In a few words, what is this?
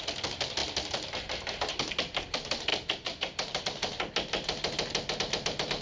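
airsoft gun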